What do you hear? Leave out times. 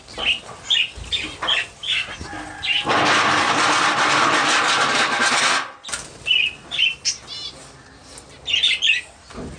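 A cage of parrots calling, with many short high chirps and squawks throughout.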